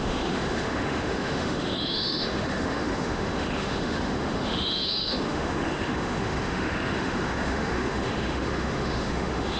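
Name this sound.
bird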